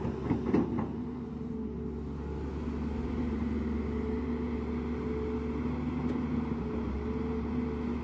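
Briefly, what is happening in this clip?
JCB 205 NXT tracked excavator's diesel engine running steadily under load as it digs, its pitch wavering slightly.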